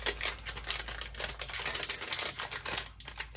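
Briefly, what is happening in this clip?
Clear cellophane packaging sleeve crinkling and crackling as hands handle it and the paper pieces inside, in quick dense clicks.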